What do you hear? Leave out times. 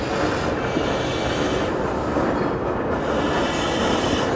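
A diesel shunter and BR Standard Class 4MT tank locomotive 80105 rolling slowly over yard track. The wheels make a steady rumble and grinding on the rail.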